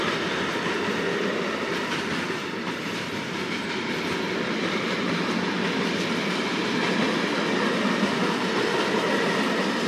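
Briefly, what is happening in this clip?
Intermodal freight train of container and swap-body flat wagons rolling past at speed, a steady noise of steel wheels on the rails.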